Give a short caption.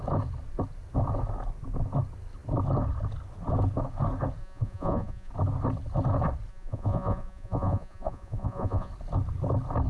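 Water splashing and lapping against a stand-up paddleboard on gently choppy sea, in a dense, irregular patter, with wind rumbling on the microphone.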